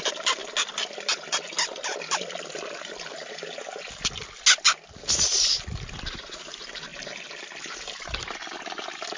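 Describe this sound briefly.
Water trickling and splashing at a small garden pond, with sharp knocks and rustles from the camera being moved.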